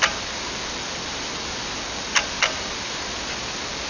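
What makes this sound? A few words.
clicks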